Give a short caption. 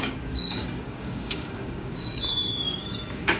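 A plastic spoon clicking and scraping lightly at bowls of shaved ice over a low café background hum.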